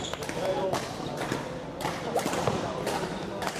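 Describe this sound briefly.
Badminton rally: sharp racket strikes on the shuttlecock and players' footsteps thudding on the court floor, repeated irregularly, ringing in a large sports hall.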